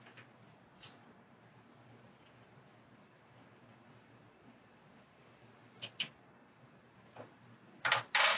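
Small metallic clicks of a hand wrench and steel bolts being worked as the actuator's mounting bolts are run in, over quiet room tone; two sharp clicks come about six seconds in, followed by two louder noisy bursts near the end.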